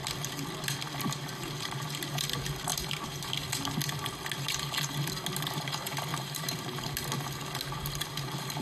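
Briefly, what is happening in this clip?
Fire crackling: a steady hiss with frequent irregular sharp pops and snaps.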